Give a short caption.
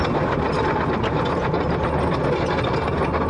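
Hydraulic excavator's diesel engine running steadily, with scattered knocks and clanks of metal throughout.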